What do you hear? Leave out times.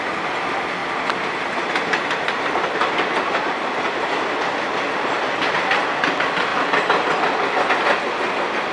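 Indian Railways passenger coaches of an express train running past at speed: a steady rush of wheels on rail with a clickety-clack of wheels over rail joints.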